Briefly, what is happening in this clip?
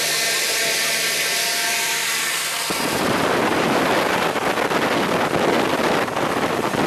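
Single-engine propeller plane's engine and propeller running loudly, with a whooshing rush of air.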